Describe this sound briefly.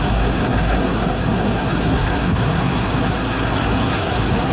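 Caterpillar 312 hydraulic excavator at work: its diesel engine runs steadily while the boom and bucket dig. A few short, sharp knocks come through.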